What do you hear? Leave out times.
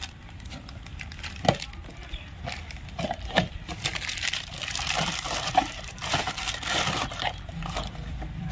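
Thin clear plastic bag crinkling and rustling in the hands as toy tractor parts are pulled out of it, in irregular bursts.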